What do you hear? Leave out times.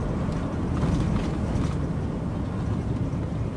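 Steady road and engine noise of a car driving, heard from inside the vehicle.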